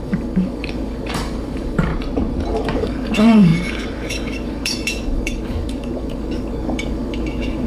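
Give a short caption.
Eating noodles: a utensil clinking against a bowl in scattered clicks.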